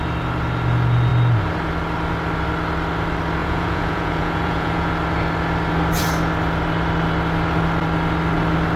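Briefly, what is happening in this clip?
DEWALT Powershift battery power screed vibrating with a steady hum as it levels wet concrete, over the running engine of a concrete pump truck.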